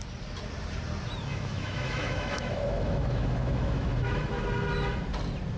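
Three held, horn-like tones of about a second each, each a single steady pitch, over a steady low rumble like distant traffic.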